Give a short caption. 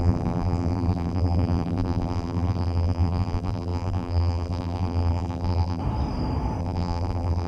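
Insects chirping in a steady chorus of evenly repeating pulses, over a low steady background rumble.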